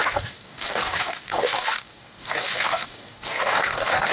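Water sloshing and splashing against a boat's hull in short bursts, about one a second.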